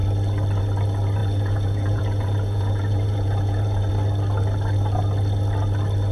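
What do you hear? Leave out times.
Aquarium water bubbling and trickling over a steady low hum from the tank's equipment, with small scattered ticks of bubbles and splashes.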